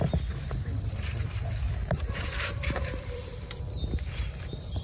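Steady high-pitched drone of insects, over a low rumble, with a few short knocks; the sharpest comes about two seconds in.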